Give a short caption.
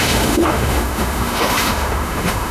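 Light handling noises.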